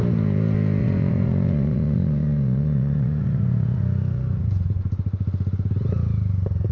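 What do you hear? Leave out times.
Kawasaki Z125 mini bike's 125 cc air-cooled single-cylinder engine running under way at a steady cruising pitch. The revs drop and pick back up a few times.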